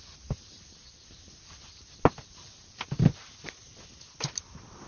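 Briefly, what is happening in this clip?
A handful of separate dull knocks and thumps as a steam iron and a set of sewn fabric strips are handled on a padded ironing board.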